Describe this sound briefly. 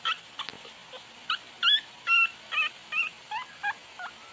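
A twenty-day-old Shih Tzu puppy whimpering.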